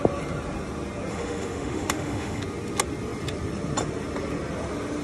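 A few light, sharp metallic clicks about a second apart, from copper exhaust nuts and the manifold studs being handled and refitted by hand. They sit over a steady background noise.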